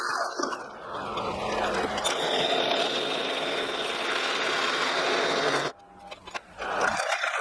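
Benchtop drill press boring through a 10 mm steel plate: the motor running and the bit cutting metal with a steady grinding noise that stops about five and a half seconds in as the drilling ends.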